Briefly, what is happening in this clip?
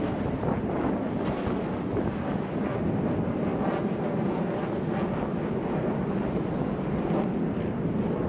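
Wind buffeting the microphone in a steady rushing roar, with waves washing in the background.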